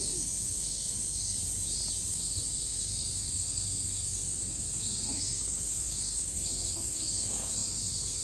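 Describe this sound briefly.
Cicadas buzzing in a steady high-pitched summer chorus.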